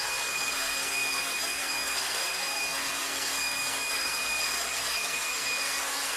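Electric leaf blower running steadily: an even rush of air with a thin, steady high whine from its motor.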